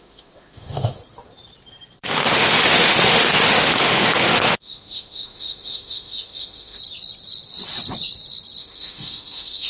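A loud, even rushing noise lasts about two and a half seconds and cuts off suddenly. Then insects keep up a steady, high-pitched pulsing chirp.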